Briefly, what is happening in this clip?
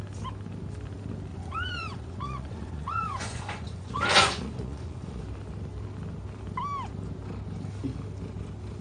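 Newborn kittens mewing: short, thin, high cries that rise and fall in pitch, about a dozen scattered through.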